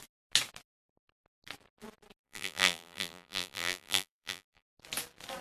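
A 3×3 Rubik's cube being scrambled: its plastic layers turned quickly by hand, giving rapid, irregular clicking and clacking, with a brief pause about half a second in.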